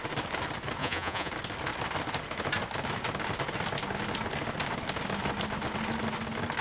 Ascolto il tuo cuore, città, I listen to your heart, city. Several chapters **SCROLL DOWN FOR ALL RECORDINGS** - Three ambiances April 27th in the time of COVID19 Soundscape
"Three ambiances April 27th in the time of COVID19" Soundscape
Chapter LVIII of Ascolto il tuo cuore, città. I listen to your heart, city
Monday April 27th 2020. Fixed position on an internal terrace at San Salvario district Turin, forty eight days after emergency disposition due to the epidemic of COVID19.
Three recording realized at 11:00 a.m., 6:00 p.m. and 10:00 p.m. each one of 4’33”, in the frame of the project (R)ears window METS Cuneo Conservatory) (and maybe Les ambiances des espaces publics en temps de Coronavirus et de confinement, CRESSON-Grenoble) research activity. Similar was on April 25th
The three audio samplings are assembled here in a single audio file in chronological sequence, separated by 7'' of silence. Total duration: 13’53”